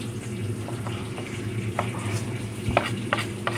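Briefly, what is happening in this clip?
Chef's knife dicing tomatoes on a wooden cutting board: irregular sharp knocks of the blade hitting the board, more than a dozen.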